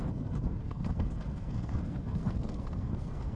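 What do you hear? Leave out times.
Storm-force wind gusts battering a Fjallraven Abisko Lite 2 tent, heard from inside: a loud, unbroken rush and buffeting of the fabric.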